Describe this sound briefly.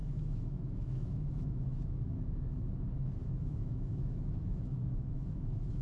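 A vehicle's engine running with a steady low rumble.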